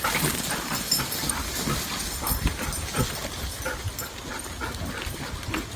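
A pack of dogs and a walker moving along wet pavement: faint, irregular taps and scuffs of paws and footsteps, with a few faint dog whines.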